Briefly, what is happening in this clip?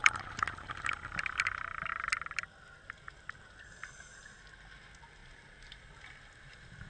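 Scuba regulator breathing recorded underwater.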